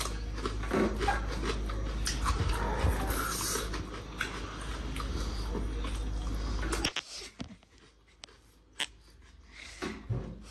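Close-up eating sounds: chewing and lip-smacking as people eat with their fingers. The background hum drops away suddenly about six and a half seconds in, and a couple of sharp clicks follow.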